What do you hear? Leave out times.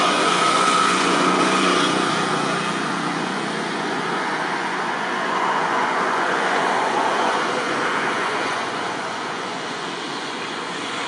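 Road traffic passing.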